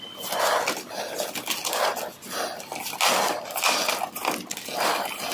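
Black vinyl electrical tape being pulled off the roll and wrapped around a spliced wire, a quick series of short noisy pulls, two or three a second.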